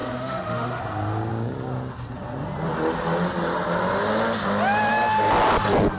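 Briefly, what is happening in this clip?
Cars doing spins and burnouts: engines revving hard, rising and falling again and again, with tyres squealing.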